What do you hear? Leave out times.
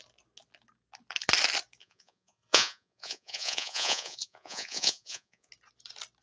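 Foil wrapper of a trading-card pack being torn open and crinkled by hand: irregular crackling and tearing.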